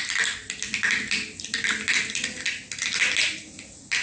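Mustard seeds popping and spluttering in hot oil in a steel kadai: irregular sharp pops, several a second, thinning out near the end. This spluttering is the cue in tempering that the seeds are done and the chillies, ginger and curry leaves can go in.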